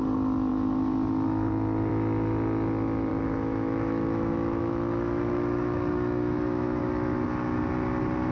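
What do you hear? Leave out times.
Benelli 752S parallel-twin engine with its silencer removed, pulling hard under a rider.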